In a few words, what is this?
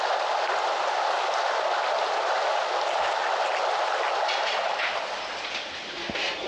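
stream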